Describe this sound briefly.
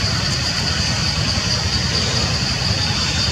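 Steady outdoor ambience: a constant low rumble with a hiss over it, and a thin high-pitched buzz held on one note throughout.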